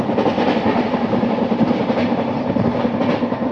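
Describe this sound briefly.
LHB passenger coach running at high speed: steady rumble and clatter of steel wheels on the rails, with the repeated knock of a flat wheel, a wheel whose tread has worn a flat spot. Heard from the coach's open door.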